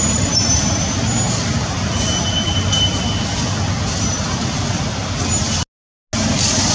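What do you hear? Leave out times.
Steady outdoor background noise with a low rumble, and a few brief, thin high-pitched chirps over it.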